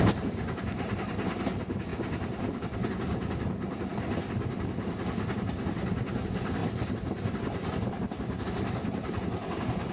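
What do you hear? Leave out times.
Steam locomotive running, loud and steady.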